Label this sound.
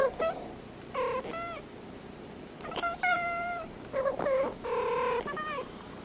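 cat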